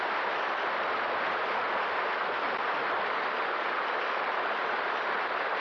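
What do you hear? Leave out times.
Studio audience applauding, starting suddenly at full strength and holding steady.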